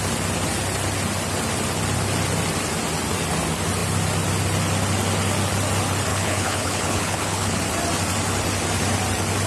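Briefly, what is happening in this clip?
Steady rushing noise of heavy rain.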